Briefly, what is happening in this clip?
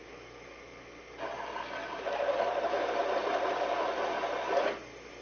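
Drill press running and its bit cutting into a steel plate in four bouts, each cut giving a loud pitched whine.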